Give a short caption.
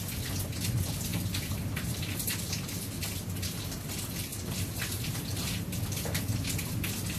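Steady rain, with many separate drops ticking sharply on a nearby surface over a low steady background rumble.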